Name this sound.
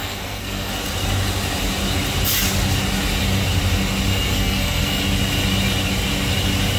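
machine hum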